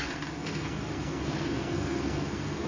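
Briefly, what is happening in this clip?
Steady low mechanical hum with a few light clicks and knocks from tile-setting work on a freshly laid floor: tiles and a tool being pressed and tapped into mortar.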